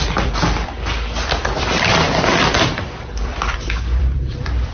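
Handling noise of charging cords and a plastic power adapter being pulled out of a carry bag: irregular rustling with small clicks and knocks, busiest about two seconds in.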